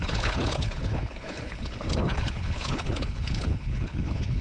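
Mountain bike running down a rough dirt trail, with wind buffeting the microphone and the bike clattering and rattling over the bumps many times a second.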